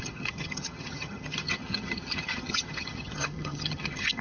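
A person chewing food with the mouth closed, close to the microphone: soft wet mouth clicks and smacks scattered through, a few sharper ones in the second half.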